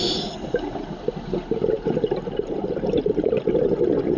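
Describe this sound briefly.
Scuba diver breathing through a regulator underwater.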